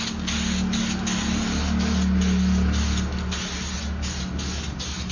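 Aerosol spray-paint can spraying in a series of short hissing bursts, each broken off briefly as the nozzle is released, with a low hum underneath.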